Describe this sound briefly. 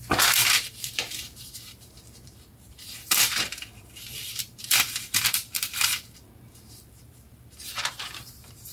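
Paper being handled during letter-making.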